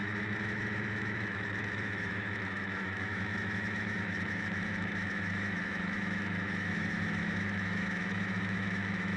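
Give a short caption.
Multirotor drone's electric motors and propellers running, heard close from the drone's own onboard camera: a loud, steady high hum, with lower tones that shift in pitch a few times as the motor speed changes.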